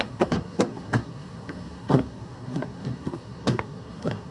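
Footsteps of several people on stone paving: faint, irregular taps and clicks, about two a second.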